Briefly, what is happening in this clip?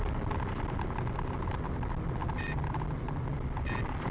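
Steady road and engine noise of a moving car, as picked up by a dashboard camera.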